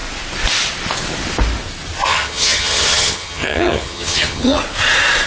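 Three sharp knocks in quick succession, about half a second apart, from a wooden spoon striking. They are followed by short breathy bursts and brief voice sounds from the people playing.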